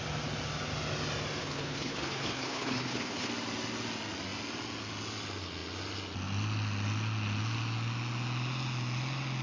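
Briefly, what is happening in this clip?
Diesel farm tractor engine at full throttle, pulling a weighted sled. Its pitch sinks slowly as the load builds.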